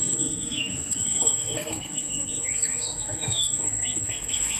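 Outdoor ambience of a steady high-pitched insect trill, with a bird calling in a run of short, slurred chirps that rise and fall in pitch.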